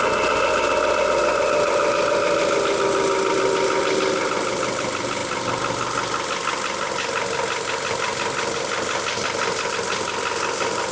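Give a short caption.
Honda four-cylinder engine idling with a rapid top-end ticking, the sign of valve lash out of adjustment.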